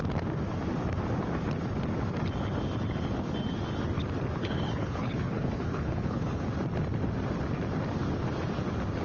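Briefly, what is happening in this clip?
Wind rushing over the microphone and the steady running noise of a vehicle travelling at speed on an open road.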